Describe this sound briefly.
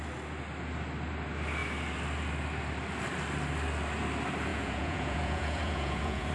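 Road traffic, with motorcycles and cars passing close, over the steady low drone of a heavy diesel dump truck's engine pulling up a steep grade. The sound grows gradually louder as the truck approaches.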